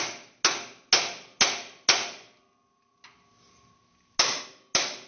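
Hammer blows on a metal bearing-installer tool, driving a one-piece Timken axle bearing into the axle tube of a GM 10-bolt rear end. Sharp ringing strikes come about two a second: six in a row, a break of about two seconds, then three more.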